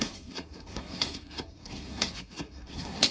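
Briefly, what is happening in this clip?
Irregular clicking and scraping of a sewer inspection camera's push cable being fed down a drain line, over a steady low hum.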